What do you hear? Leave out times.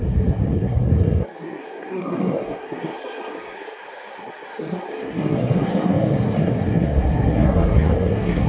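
Electric commuter trains moving through a station.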